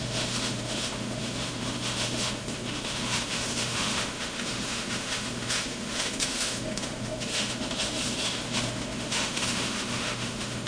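Crushed cornflakes crackling and crunching as skewered chicken is rolled through them in a metal baking tray, with irregular crisp rustles over a steady background hum.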